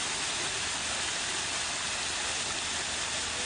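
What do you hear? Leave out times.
Artificial rock waterfall cascading into a pool: a steady, even rush of falling water.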